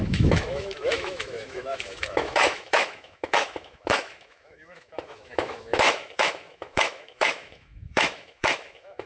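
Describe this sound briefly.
Pistol shots fired in quick pairs and short strings as a shooter works through a practical shooting stage.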